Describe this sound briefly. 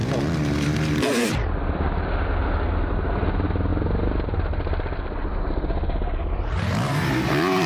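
Motocross dirt bike engines running hard over a continuous low rumble.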